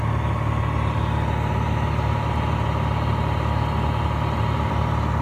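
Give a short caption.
Piper Dakota's six-cylinder Lycoming O-540 engine and propeller droning steadily in cruise, heard from inside the cabin.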